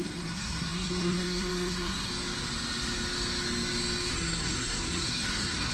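Probat GG150 gas-fired coffee roaster running with its burner lit: a steady mechanical roar with a low, even hum.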